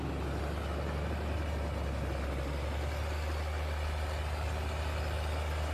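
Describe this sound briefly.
Six-rotor drone's motors and propellers running with a steady hum.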